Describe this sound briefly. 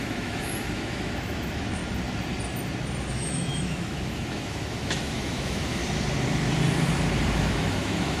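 City street traffic.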